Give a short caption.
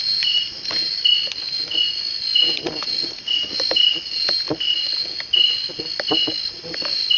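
Night insects calling: a steady high trill.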